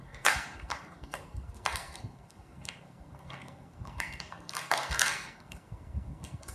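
Crinkling and rustling of a Kinder Joy toy's small plastic wrapper being torn open by hand: a string of irregular short crackles, loudest about half a second in and again around five seconds.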